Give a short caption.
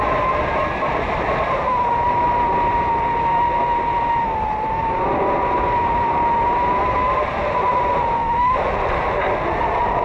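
Strong wind rushing over the camera microphone in paraglider flight.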